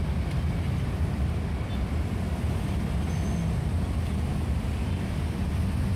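Steady traffic noise from a busy multi-lane city road, with cars and motorbikes moving in both directions.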